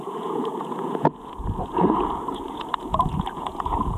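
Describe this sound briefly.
Muffled underwater sound through a camera's waterproof housing: water gurgling and sloshing, with irregular low rumbles and scattered sharp clicks.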